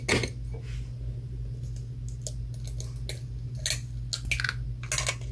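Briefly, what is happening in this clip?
An egg tapped again and again against the edge of a mixing bowl to crack it.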